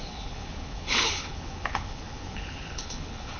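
A few quiet clicks from a laptop's keys or trackpad during web browsing, with a short breath about a second in.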